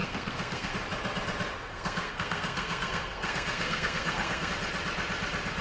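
A vehicle going by, with a rapid, even pulsing and a hiss above it.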